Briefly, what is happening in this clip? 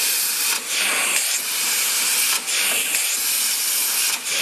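JCUT-1325 CNC plasma cutter's torch hissing loudly as it cuts stainless steel sheet.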